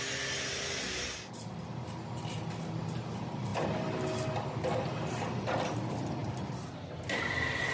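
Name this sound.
power tool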